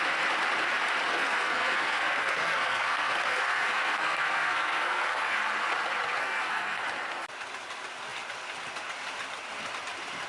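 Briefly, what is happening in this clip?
Model train of an Accurascale Class 37 locomotive and Mark 1 coaches running along the track: a steady rolling rumble of wheels on rail and motor.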